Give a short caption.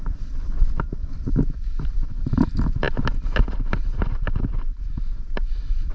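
Wind buffeting the microphone in a steady low rumble, with frequent irregular clicks and knocks of gloved hands, rope and climbing gear against granite rock.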